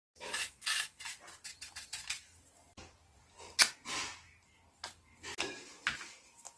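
Clicks, taps and rubbing from handling small plastic dropper bottles of acrylic paint over a stainless steel palette tray as paint is squeezed out for mixing. The sharpest click comes about three and a half seconds in.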